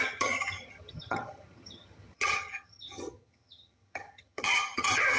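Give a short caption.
A metal spoon scraping and knocking against a metal cooking pot and pan as boiled rice and chicken masala are spooned in layers into the pot. The clinks and scrapes come in quick runs of many strokes, broken by short pauses.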